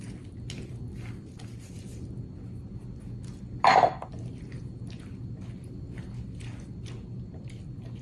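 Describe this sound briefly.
Close-up chewing with faint crunching clicks while fresh salsa is tasted, over a low steady background hum.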